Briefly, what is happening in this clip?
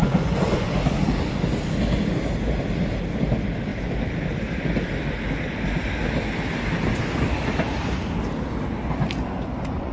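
Electric commuter subway train passing close by on the track.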